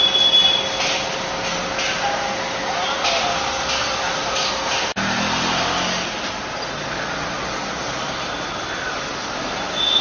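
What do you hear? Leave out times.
Street traffic ambience: passing vehicles with a steady hum, some short high squeals and distant voices.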